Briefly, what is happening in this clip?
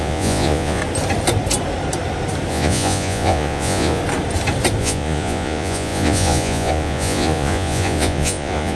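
CNC wire loop bending and butt-welding machine running as it feeds and forms 1.2 mm steel wire into a ring. A steady mechanical rumble is broken by frequent, irregular sharp clicks and clacks from its moving tooling.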